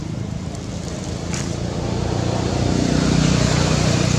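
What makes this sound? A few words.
engine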